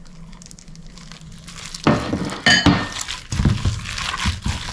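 Shredded young coconut being tipped from a white ceramic dish into a stainless steel mixing bowl of purple dough, with a loud knock about two seconds in and a ringing clink of the dish soon after. Then a plastic-gloved hand works the coconut into the sticky dough, giving a run of soft squishing, crinkling strokes.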